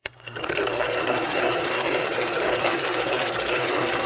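Film projector running: a click, then a fast, even mechanical clatter with a steady hum that rises a little in pitch as it gets up to speed.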